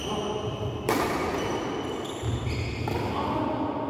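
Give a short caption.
Badminton rally.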